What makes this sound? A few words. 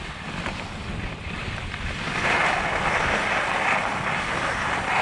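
skis on snow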